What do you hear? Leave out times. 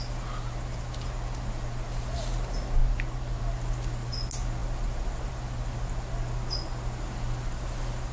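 Scattered sharp clicks, a dozen or so at irregular intervals, from test leads, cells and desk equipment being handled, over a steady low hum.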